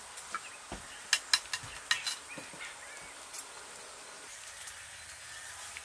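Boiled quail eggs being peeled by hand over a bowl of water: shells cracking in a quick cluster of sharp little clicks about one and a half seconds in, with a few fainter clicks later.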